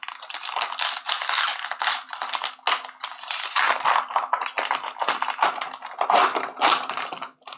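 Foil wrapper of a 2020 Bowman Draft jumbo baseball card pack being torn open and crinkled by hand: a run of crackling rustles, loudest about three and a half, six and a half and seven and a half seconds in.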